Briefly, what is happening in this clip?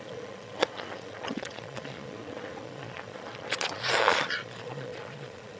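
Close-miked eating of spicy fried instant noodles.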